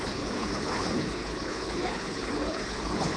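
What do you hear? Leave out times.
Continuous muffled rumbling and scraping noise from cavers' suits and gear rubbing against rock while squeezing through a tight cave passage, picked up by a body-mounted camera.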